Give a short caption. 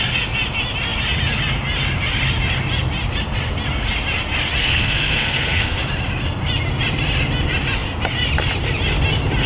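A flock of wild parrots calling, many calls overlapping almost without a break, with a few brief lulls.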